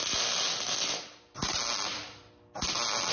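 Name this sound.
welder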